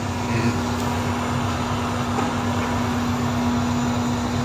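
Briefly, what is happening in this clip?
Robot vacuum cleaner running on a tiled floor: a steady whirring hum of its motor and brushes.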